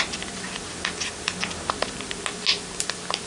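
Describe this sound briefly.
Bubbles of a small round silicone push-pop fidget toy being pressed in one by one, giving a string of short, irregular pops, a few of them sharper than the rest.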